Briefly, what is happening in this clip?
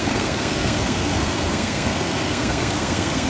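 Water spilling over a small dam and rushing over the rocks of the stream below, a steady, unbroken rush.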